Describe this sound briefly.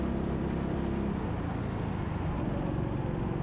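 Go-kart engine running hard through a lap, its pitch climbing on the straights and dropping several times as the throttle is lifted for corners.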